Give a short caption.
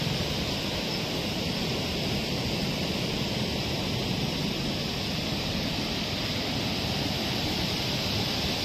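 Loud, steady rush of water pouring out under the raised sluice gates of a dam, released under heavy pressure.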